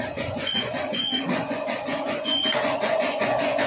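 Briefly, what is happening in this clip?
RC excavator's small electric motors and gears whining steadily with a fast rhythmic chatter as the arm and bucket work, with a few short high beeps.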